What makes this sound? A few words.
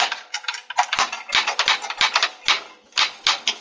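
screwdriver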